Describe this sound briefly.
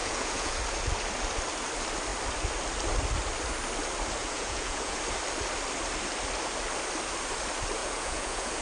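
Steady rush of a shallow river running over rocks.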